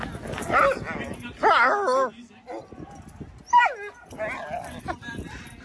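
Two dogs barking and yipping at each other in play. Several short calls, with a longer wavering call about one and a half seconds in and a falling call about three and a half seconds in.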